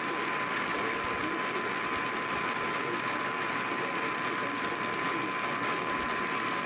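AM radio receiving a weak distant station on 780 kHz: a steady hiss of static with crackle, and a constant tone held over it.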